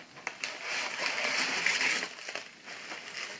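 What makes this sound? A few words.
packing paper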